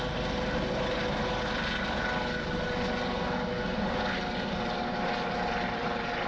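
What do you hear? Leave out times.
Air ambulance helicopter lifting off and flying away, a steady rotor and turbine drone with a held, pitched whine.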